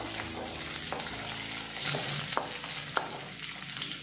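Garlic cloves, onion and dried red chillies sizzling in hot oil in a metal kadai, stirred with a wooden spatula that knocks against the pan a few times.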